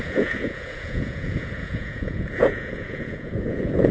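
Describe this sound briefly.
Wind buffeting the microphone and skis hissing and scraping over snow as the skier carrying the camera moves downhill.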